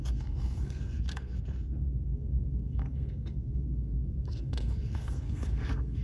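Pages of a large hardcover picture book being turned and handled, with a few soft paper scrapes and clicks over a steady low rumble of room and handling noise.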